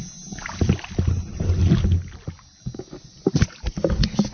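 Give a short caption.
Feet wading through shin-deep water on a flooded trail.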